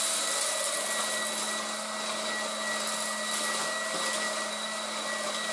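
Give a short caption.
Tefal Dual Force TY6751 cordless stick vacuum running steadily on the lower of its two suction settings, with a steady hum and whine over a rushing hiss, as its floor head is pushed over the floor picking up rice grains.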